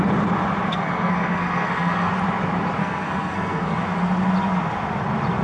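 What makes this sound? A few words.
aircraft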